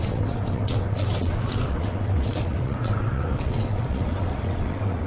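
Irregular light ticks and taps of Onagadori chicks pecking at seed and stepping on newspaper, a few louder ones about half a second in, over a low steady hum.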